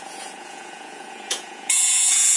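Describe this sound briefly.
Electric bench grinder's abrasive wheel grinding the teeth of a sawmill band saw blade.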